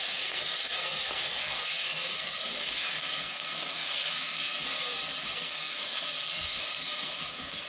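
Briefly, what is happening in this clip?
Food sizzling as it fries in a pan.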